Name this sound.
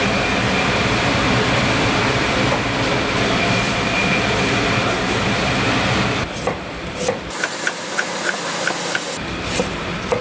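knife chopping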